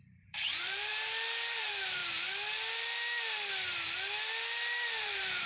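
Makita-branded corded angle grinder switched on about half a second in, its motor whining over a hiss from the spinning disc. The pitch sags twice as the disc is held to the table frame. Then it is switched off and winds down, the whine falling steadily.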